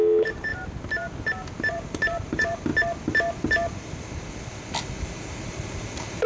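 Telephone line audio: a steady two-pitch tone for about half a second, then a quick run of about ten short keypad dialing beeps, about three a second, as a number is dialed. After a stretch of open line, a steady call tone starts again near the end.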